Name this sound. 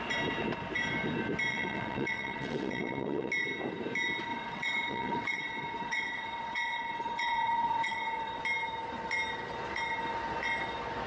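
freight train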